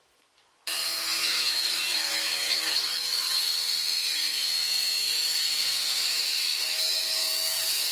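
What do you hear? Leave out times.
Angle grinder with a cutting disc slicing through sheet steel.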